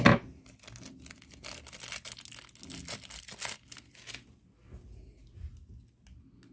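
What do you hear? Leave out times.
Thin clear plastic wrapping rustling and crinkling as it is pulled off a model airplane.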